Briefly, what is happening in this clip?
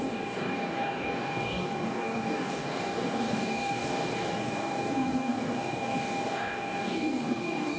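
A Shinkansen train running slowly into a station platform, with a rumbling run-in and a steady high-pitched whine.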